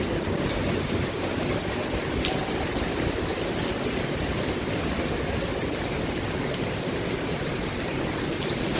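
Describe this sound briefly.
Heavy typhoon rain falling steadily.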